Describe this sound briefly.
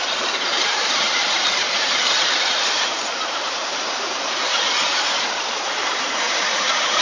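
Electric motor and gear drivetrain of a radio-controlled crawler truck running as it drives over dirt.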